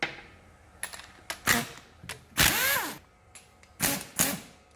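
A handheld pneumatic air tool firing in several short bursts as bolts are undone on the cylinder head of a 4-litre SOHC Ford Falcon six. The longest burst, about half a second midway, has a whine that spins up and falls away, and a last burst near the end winds down.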